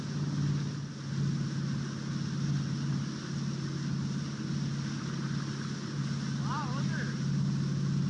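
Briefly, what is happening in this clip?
Towboat's engine running steadily under way, a constant low drone, over the rushing water of the wake. A few brief, faint voices rise above it now and then.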